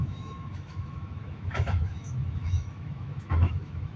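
Cabin noise of a moving SA133 diesel railbus: a steady low running rumble, with three sharp knocks from the wheels and track about two seconds apart.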